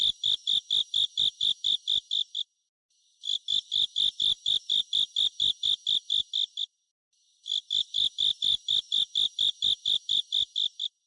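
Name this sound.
insect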